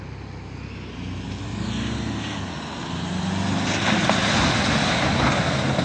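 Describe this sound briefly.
4x4 SUV engines revving as they drive through deep mud and water, the pitch rising and falling.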